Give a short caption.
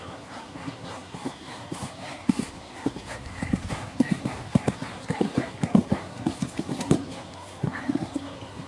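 Horse's hoofbeats thudding on a sand arena surface as a grey horse is ridden around the school.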